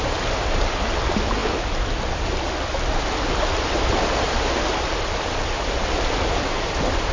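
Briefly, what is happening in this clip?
Small sea waves washing onto a beach.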